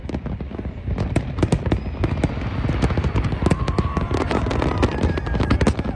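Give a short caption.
Large fireworks display: a continuous, rapid barrage of bangs from many shells bursting at once, with no let-up.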